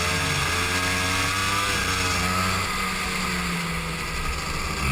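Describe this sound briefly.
Go-kart engine heard from on board during a race, its pitch climbing as it revs up and falling away again several times as the kart accelerates along straights and slows for corners.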